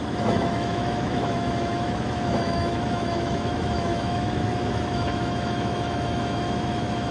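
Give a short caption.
Diesel engines of farm tractors and a JCB 3DX backhoe loader running steadily as the backhoe digs and loads soil, with a held pitched tone over the engine noise.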